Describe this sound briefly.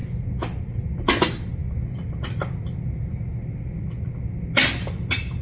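Scattered sharp clicks and taps over a steady low hum.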